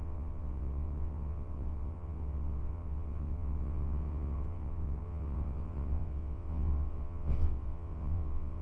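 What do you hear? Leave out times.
Car driving at speed, heard from inside the cabin: a steady low rumble of engine and tyre noise.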